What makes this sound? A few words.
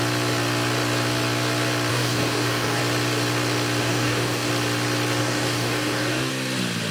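sawmill engine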